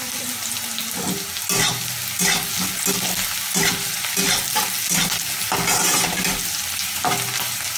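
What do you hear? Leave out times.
Chopped onion, garlic and green chillies sizzling steadily in hot oil in a kadhai while being fried until lightly browned. A flat spatula scrapes and knocks against the pan in irregular strokes as the mix is stirred.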